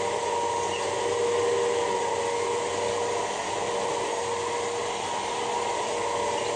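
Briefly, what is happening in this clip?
Hoover WindTunnel T-Series upright bagless vacuum cleaner with a 12-amp motor, running with a steady whine while it picks up paper shreds and dirt from a bare floor.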